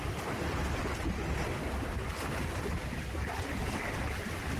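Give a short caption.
Wind buffeting the microphone over the steady rush and slap of water along the hulls of a Windrider 17 trimaran under sail, with a few sharper splashes.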